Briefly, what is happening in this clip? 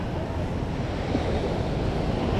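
Ocean surf breaking and washing up on a sandy beach, with wind on the microphone.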